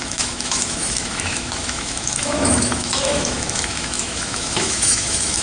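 Bitter gourd slices coated in gram flour and rice flour frying in mustard oil in a kadhai: a faint, steady sizzle with scattered crackles and pops.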